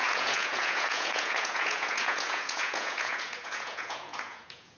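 Audience applauding, a dense patter of clapping that thins and dies away about four seconds in.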